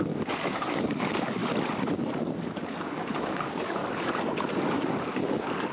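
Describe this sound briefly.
Steady wind rushing over the microphone, with choppy lake water splashing around the wooden hull of a radio-controlled model sailboat as it cuts through the waves.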